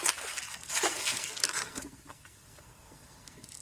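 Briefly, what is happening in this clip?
A hooked sheepshead thrashing at the surface beside the kayak.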